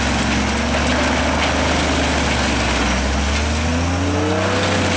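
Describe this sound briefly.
Bruks wood chipper driven by a Scania diesel engine, chipping brush and small trees fed in by a grapple crane. The engine runs loud and steady, its pitch sagging and recovering several times as loads go through the chipper, over a constant rushing of chipping.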